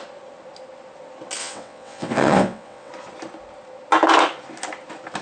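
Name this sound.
electric screwdriver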